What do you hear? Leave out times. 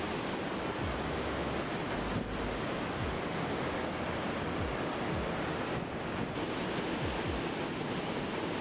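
Augrabies Falls on the Orange River: heavy white water thundering over the falls and churning through the gorge, a steady loud rush of water.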